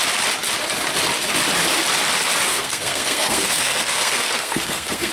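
Crumpled brown kraft packing paper crinkling and rustling continuously as it is pulled in handfuls out of a cardboard box.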